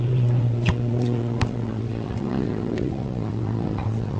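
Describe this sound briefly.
A basketball bouncing on a concrete court, single sharp smacks at uneven intervals.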